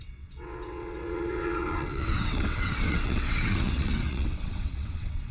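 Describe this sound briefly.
Amtrak passenger train sounding its horn for the grade crossing in two blasts.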